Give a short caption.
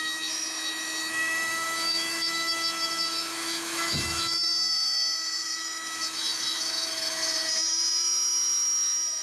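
Handheld electric router running at speed with a steady high whine, its bit cutting recesses into a wooden clock face.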